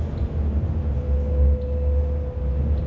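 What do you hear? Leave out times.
Kawasaki-built Hong Kong Light Rail car running along the track, heard on board: a steady low rumble, with a faint thin tone that comes and goes.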